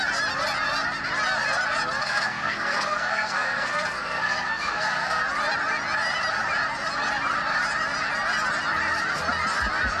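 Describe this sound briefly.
A large flock of geese in flight, honking, with many calls overlapping into a continuous din.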